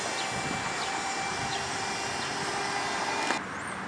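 Steady outdoor background noise of distant traffic with a faint steady hum; the hiss drops away suddenly near the end.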